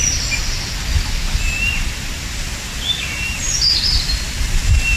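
Outdoor ambience: a low, uneven rumble of wind on the microphone, with a few faint, short bird chirps scattered through it.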